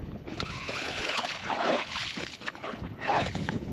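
DeWalt cordless drill driving an ice auger, boring a hole through thick lake ice. The motor runs steadily under load with the grinding of the blade cutting the ice, easing off briefly about three seconds in.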